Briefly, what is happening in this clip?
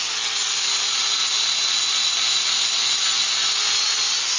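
Angle grinder with a flap disc running steadily, sanding down wooden knife-handle scales.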